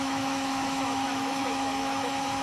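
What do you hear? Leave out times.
Countertop electric blender running, blending milk and mango chunks into a milkshake.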